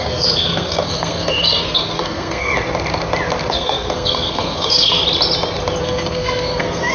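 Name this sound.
bird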